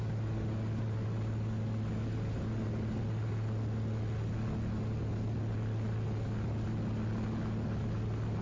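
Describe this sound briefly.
A small plane's engines at takeoff power, heard from inside the cabin: a loud, steady drone with a strong deep hum, through the takeoff roll and lift-off.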